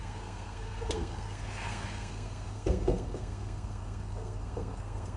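Tea water boiling in a saucepan, bubbling steadily at a full boil with black tea leaves and green cardamom in it, with a couple of brief faint knocks about one and three seconds in.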